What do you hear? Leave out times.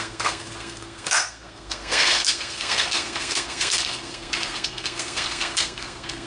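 Large sheets of paper and cardboard rustling and crinkling as they are smoothed and pressed flat on a table.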